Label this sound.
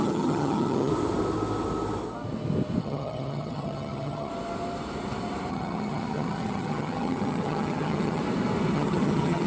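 electric train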